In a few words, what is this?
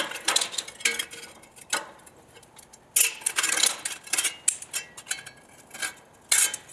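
sheet metal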